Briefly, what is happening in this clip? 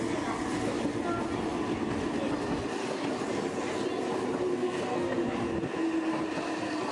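Meitetsu 6000 series electric train pulling out of the station: the traction motors hum, rising slowly in pitch as it gathers speed, and the wheels click over the rail joints.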